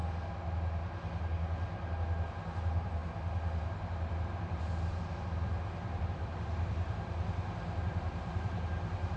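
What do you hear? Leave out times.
TasRail diesel locomotives approaching unseen: a deep, evenly pulsing engine throb with steady tones above it, growing louder throughout.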